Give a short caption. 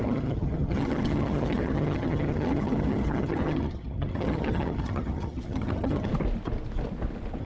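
Canyon Strive enduro mountain bike ridden fast down a rough trail: a continuous rumble of tyres over dirt and rock, broken by frequent sharp knocks and rattles from the bike over bumps.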